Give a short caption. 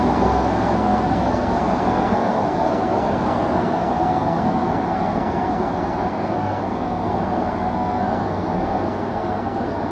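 A train running past on the rails, with a whine over the rumble, fading steadily as it moves away.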